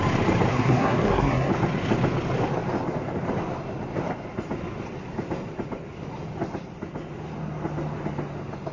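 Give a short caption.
Diesel locomotive hauling passenger coaches approaching and passing close by.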